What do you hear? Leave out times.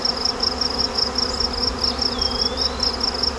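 Honeybee swarm buzzing: a steady hum of many bees, with a high, fast-pulsing trill running over it.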